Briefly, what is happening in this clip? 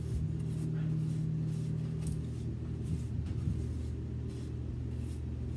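Pastry brush dabbing and stroking garlic-herb oil onto soft slider bun tops and dipping into a glass measuring cup: a series of faint, soft brushing strokes. A steady low hum runs underneath.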